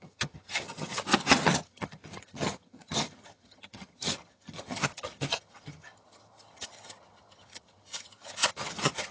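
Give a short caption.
Irregular clatter of a CRT television being taken apart: many sharp knocks, clicks and rattles as its plastic back housing is worked loose and lifted off the cabinet.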